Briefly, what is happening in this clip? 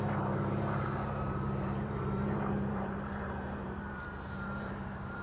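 The twin electric motors and propellers of a TwinStar radio-controlled model plane in flight, a high whine that wavers slightly in pitch over a steady low drone, the whole slowly getting quieter.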